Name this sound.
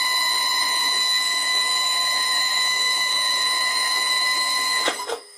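lathe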